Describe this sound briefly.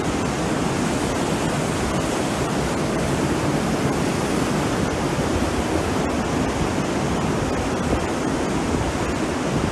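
Surf from rough sea breaking on a beach: a steady, unbroken wash of noise, with wind rumbling on the microphone.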